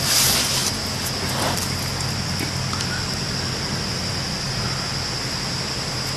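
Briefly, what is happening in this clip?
Steady high-pitched insect chorus.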